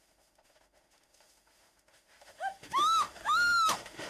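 A woman screams twice, two loud cries that rise and fall, as a man collides with her bicycle and knocks it over. A sharp crash comes at the end of the second scream.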